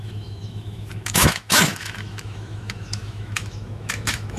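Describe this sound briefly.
Bolts being undone on a Yamaha Mio scooter's final-drive gear case cover: a hand-held power tool runs in short bursts against the bolts, among sharp metallic clicks and clinks of tools and loosened bolts.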